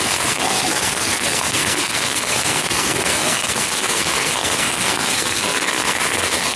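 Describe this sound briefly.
Steady rain falling on trees and wet rock: an even hiss flecked with the fine patter of drops.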